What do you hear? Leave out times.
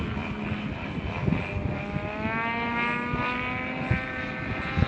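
ZDZ 180 two-stroke gas engine with Pro-RC canister exhausts, turning the propeller of a large-scale Badan Vertigo RC aerobatic plane in flight. Its pitch rises and falls with the throttle as it manoeuvres.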